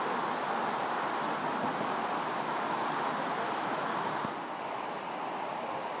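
Steady splashing hiss of a thin waterfall pouring into an icy pool, easing slightly after a faint click about four seconds in.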